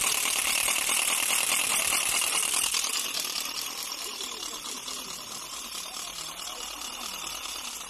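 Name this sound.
voices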